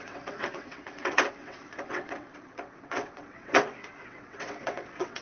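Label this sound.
refrigerator evaporator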